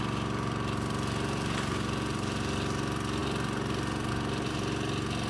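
Small engine on a pile-driving barge running steadily, with no hammer blows.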